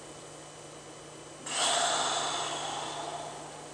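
A man taking a deep, audible calming breath: a long breath out begins suddenly about two seconds in and fades away over the next two seconds.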